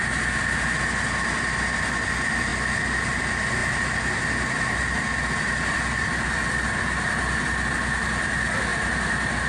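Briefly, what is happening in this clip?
Passenger boat's engine running steadily under way: a constant low rumble with a steady high whine over it.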